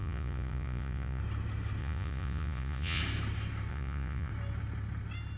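Combine harvester running steadily with a low engine drone, and a short hiss about two and a half seconds in.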